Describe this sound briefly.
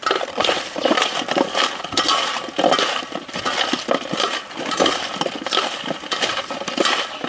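Hands tossing and rubbing seasoned vegetable pieces around a stainless steel tray.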